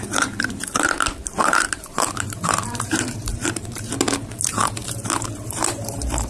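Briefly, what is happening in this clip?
Slate pencil being bitten and chewed.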